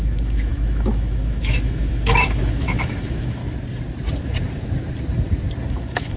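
Fingers working through the wet flesh of a large freshwater pearl mussel to pry out pearls: soft wet handling with scattered small clicks and taps against the shell, the loudest about two seconds in, over a steady low hum.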